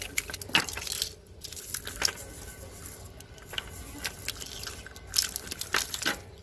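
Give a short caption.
Wet nylon cast net being pulled and shaken apart by hand, rustling, with the clam and mussel shells caught in its mesh clicking and rattling against each other and the wooden boards.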